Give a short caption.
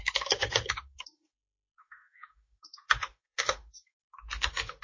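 Typing on a computer keyboard: fast runs of keystrokes.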